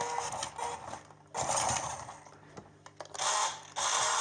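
Toy-grade steering motor of a WPL B-24 RC military truck buzzing in four short bursts as the click-type steering is driven to full lock. It is incredibly noisy, louder on full lock than the drive motor.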